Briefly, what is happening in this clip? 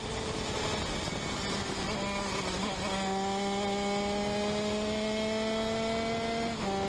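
Two-stroke engine of a 125cc TM shifter kart at full throttle, its pitch climbing steadily and dropping sharply at each of several upshifts.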